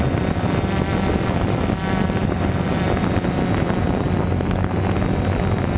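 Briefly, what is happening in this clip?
Multirotor drone's electric motors and propellers buzzing steadily, picked up by the camera mounted on it, with a low hum that swells now and then as it manoeuvres.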